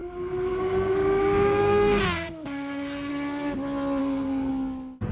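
Motorcycle engine at high revs, its note climbing for about two seconds, then dropping sharply at an upshift and holding steady at a lower pitch. About five seconds in it cuts off abruptly to a steady rush of wind and road noise.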